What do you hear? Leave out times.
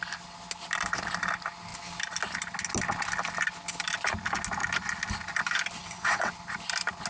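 Sheet-metal case of a ZD-915 desoldering station being handled and its cover worked off: a string of light metallic clicks and rattles with a few sharper knocks, over a faint steady hum.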